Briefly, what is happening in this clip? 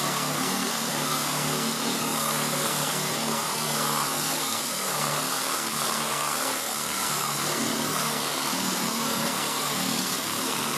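Pneumatic air file (straight-line sander) with 40-grit paper running steadily, its air motor hissing and the paper rasping across body filler on a repaired door bottom.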